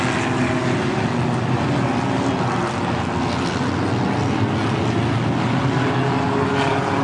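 A field of race cars going around the track together, many engines running at once in a steady, overlapping drone.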